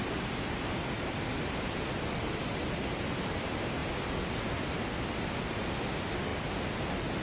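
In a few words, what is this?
dam spillway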